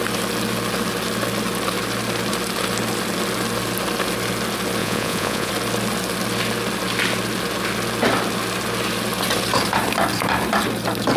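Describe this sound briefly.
Tomato sauce sizzling hard in hot oil over fried onions as it is stirred in.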